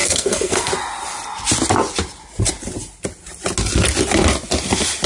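Rustling and irregular clicks and knocks as a blood glucose meter kit is handled and packed away, with a louder run of knocks near the end.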